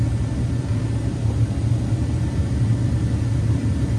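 A steady low mechanical rumble at an even level, with no distinct knocks or clicks.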